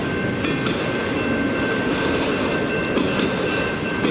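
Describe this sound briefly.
Freight train of autorack cars rolling past at a steady speed: a continuous rumble of steel wheels on rail with irregular clicking as the wheels cross rail joints, and a steady high-pitched ring above it.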